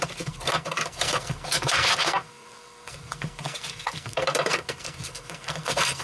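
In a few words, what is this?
drawer slides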